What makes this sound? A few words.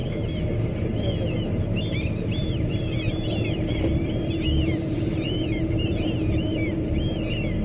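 birds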